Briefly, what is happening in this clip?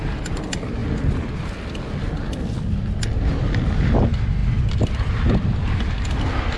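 Wind buffeting the microphone while a Trek Slash 7 mountain bike rolls along a dirt trail, with scattered sharp clicks and rattles from the tyres and bike.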